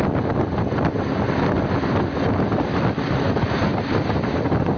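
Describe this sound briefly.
Steady rumble of a moving vehicle on a city road, with wind buffeting the microphone through the open side.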